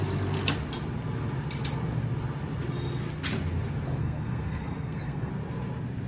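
Steady low background hum with a few faint clicks and taps.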